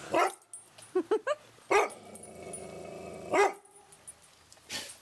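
Chocolate Labrador retriever barking: three loud barks about a second and a half apart, with a few softer yips between the first two. She is afraid of roofing materials piled in the driveway and balks at going into the house.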